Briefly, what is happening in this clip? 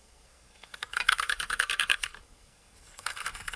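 Mechanical keyboard with unlubed Everglide Red 67g linear switches fitted with switch films and white PBT keycaps, typed on in a no-talking typing test.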